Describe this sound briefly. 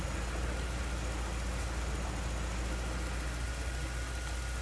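BMW E36's M42 four-cylinder engine with individual throttle bodies, idling steadily at about 840 rpm on the stock ECU and airflow meter.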